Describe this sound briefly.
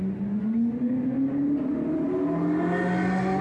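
Sports car engine accelerating hard as the car pulls away.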